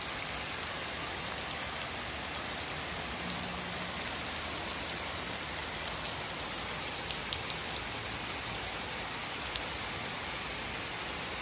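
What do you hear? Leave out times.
Heavy rain falling steadily on a wooden deck and its surroundings: a constant hiss with many sharp ticks of single drops close by.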